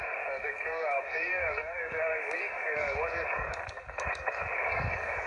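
Single-sideband voice from a distant amateur station coming through the Xiegu X5105 transceiver's speaker. The voice is narrow and thin, mixed with steady band hiss.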